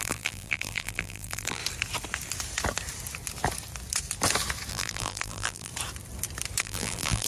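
Wood campfire crackling, with sharp, irregular pops several times a second.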